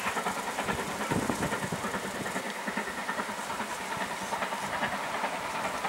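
Steam locomotive, a BR(W) 5101 'Large Prairie' class 2-6-2 tank engine, working a passenger train past, its exhaust beats coming in a quick, even rhythm.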